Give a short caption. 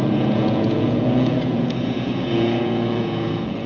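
Historic Formula Vee and Formula B single-seater race cars passing at racing speed.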